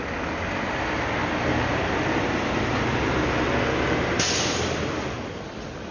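Recycling truck's diesel engine running, slowly growing louder, with a sudden short hiss of air about four seconds in, after which the noise fades.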